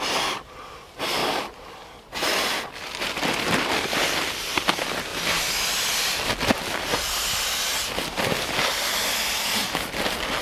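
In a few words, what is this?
pump sack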